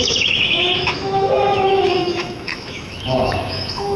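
A small bird's rapid high trill, lasting under a second at the start, followed by faint scattered chirps over quiet garden background noise.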